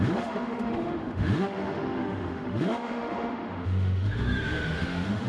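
Car engine revving up in three rising sweeps about a second and a half apart, then a high tyre squeal over a deep rumble. The engine sound cuts off just before the end.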